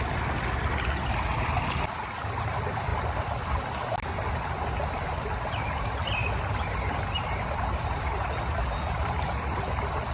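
A shallow creek running steadily over rocks. It drops slightly in level about one and a half seconds in.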